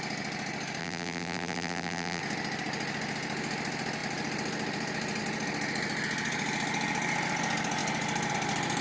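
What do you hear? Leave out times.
Kohler Command PRO engine on a Wood-Mizer LT15 band sawmill running steadily.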